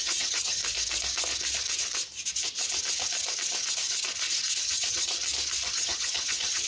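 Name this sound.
sandpaper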